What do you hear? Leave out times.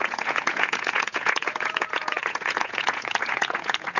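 A live audience applauding and cheering, with scattered whoops and shouts over dense clapping.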